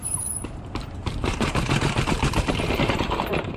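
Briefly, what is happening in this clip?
Mountain bike riding down a flight of concrete stairs: a rapid, loud rattle of knocks as the tyres drop over each step and the bike shakes.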